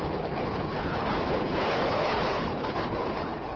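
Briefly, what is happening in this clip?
Wind rushing over a helmet camera's microphone, mixed with tyre noise, as a mountain bike descends a dirt trail at speed.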